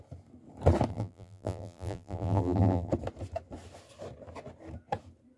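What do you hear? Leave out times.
A cardboard toy box is handled and opened by hand: irregular bursts of scraping and rustling packaging.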